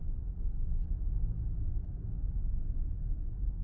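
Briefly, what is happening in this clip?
Steady low road and engine rumble of a moving taxi, heard from inside the car's cabin.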